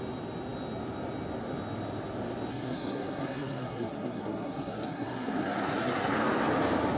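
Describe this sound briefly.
Steady city-street traffic noise.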